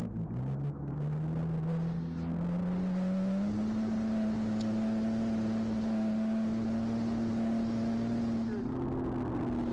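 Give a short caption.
An engine running hard.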